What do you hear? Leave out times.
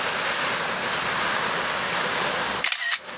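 Steady rush of falling water.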